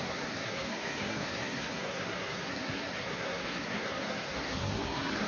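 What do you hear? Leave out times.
Steady rushing noise of wind buffeting a phone's microphone as it is carried.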